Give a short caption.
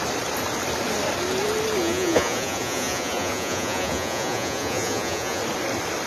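Steady rushing of floodwater around a flooded house.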